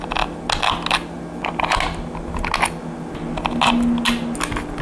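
Scattered light clicks and taps of metal tweezers and small M3 bolts against a 3D-printed plastic car body, with a brief faint hum a little before the end.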